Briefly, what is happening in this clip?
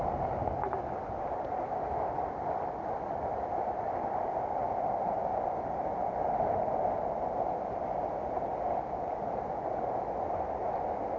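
River water running steadily over a stony bed, an even rushing sound.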